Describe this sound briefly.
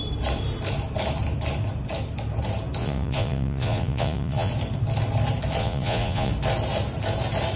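Rapid, irregular clicking and ticking as a ball-head mount is twisted onto the tip of a metal boom arm.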